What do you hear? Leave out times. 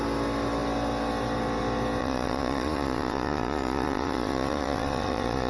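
A small 21-gallon air compressor running, a steady motor-and-pump hum, as the LVLP spray gun lays down base coat.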